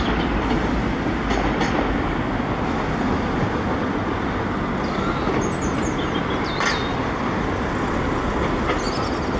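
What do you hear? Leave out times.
Two coupled Class 150 Sprinter diesel multiple units moving away, their diesel engines and wheels making a steady rumble that fades as the train recedes.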